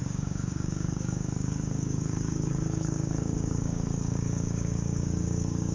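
Insects buzzing steadily and high, over a low, steady motor drone.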